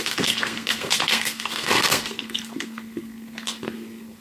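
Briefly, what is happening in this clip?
Jacob's Mini Cheddar Sticks, crunchy baked cheese snack sticks, being chewed with crisp crunching that comes in several spells.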